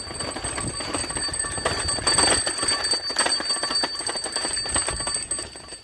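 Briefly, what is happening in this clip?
An alarm ringing.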